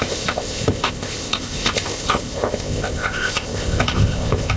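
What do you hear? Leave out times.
Wooden spatula stirring onions and tomatoes sautéing in a camping pot, with frequent quick scrapes and knocks against the pot over a steady sizzle.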